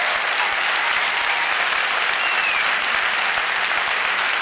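Lecture-hall audience applauding steadily.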